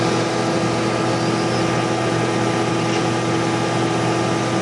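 Microwave oven running mid-cycle: a steady hum over an even hiss.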